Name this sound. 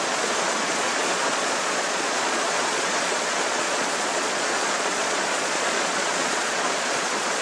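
stream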